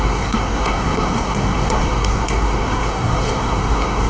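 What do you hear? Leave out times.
Phillips screwdriver tightening the screws that hold the control panel to a NOVA DVR lathe's metal headstock: scattered light clicks as the screws are turned.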